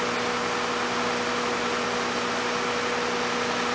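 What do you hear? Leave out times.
Stationary R68 subway train humming steadily, its onboard equipment giving off a few steady tones over a noisy drone.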